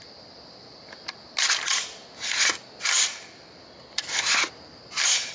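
Sharp metallic clicks and clacks from a Freedom Ordnance FX-9 9mm AR pistol being handled and its action worked, about eight of them with some in quick pairs. The owner thinks the gun might need a little oil.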